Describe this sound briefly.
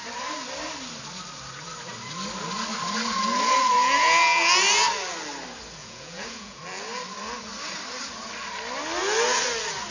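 Two stunt sport motorcycles, their engines revving up and down again and again, with a steady tire squeal from a spinning rear tire.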